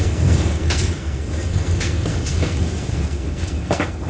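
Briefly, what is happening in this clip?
Inside a 71-623-02 low-floor tram under way.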